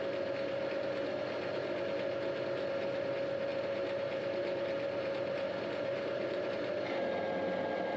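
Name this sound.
lathe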